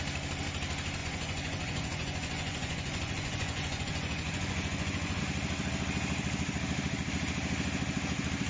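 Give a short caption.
Sawmill band saw ripping a dry teak log lengthwise, its drive running steadily under load with a low hum and the hiss of the blade in the wood.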